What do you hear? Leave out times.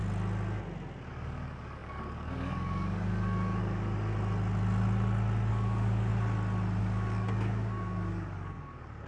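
John Deere 310-series backhoe loader's diesel engine running under load as it pushes dirt. Its pitch holds steady through long stretches and drops briefly several times as the machine changes direction.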